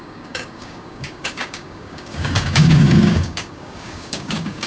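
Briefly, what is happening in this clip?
A man moving about a small room.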